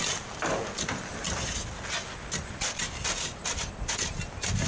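Shovels and a long steel crowbar digging into packed sand, giving irregular sharp clinks and scrapes about two a second; the crowbar is loosening compacted sand for shovelling.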